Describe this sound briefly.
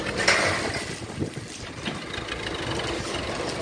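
Old dump truck's engine running and revving up in spells, easing back between them, while the truck backs in and raises its bed to tip a load of gravel.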